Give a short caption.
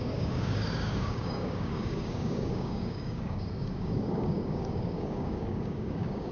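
Steady low rumble of outdoor traffic ambience.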